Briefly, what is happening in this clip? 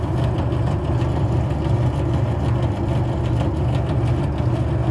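Steady low mechanical hum of running machinery, unchanging throughout.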